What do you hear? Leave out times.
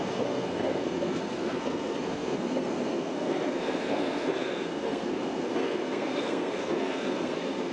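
R42 subway car heard from inside, running through the tunnel: a steady rumble and rattle of wheels on rail.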